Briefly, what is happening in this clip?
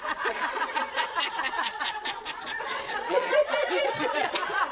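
Audience laughter: many people chuckling and laughing together, swelling and easing without a break.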